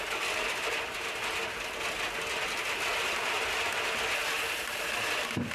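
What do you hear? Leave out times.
Threshed wheat, chaff and seeds, poured from a bucket onto the top screen of a wooden screen sorter.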